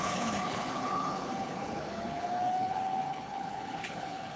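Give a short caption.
Sirens of several Japanese fire engines on an emergency run, their rising and falling wails overlapping.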